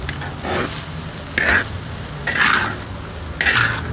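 Spatula scraping and turning a stir-fry of tiwul and noodles in a wok, about one stroke a second, over a low sizzle of frying.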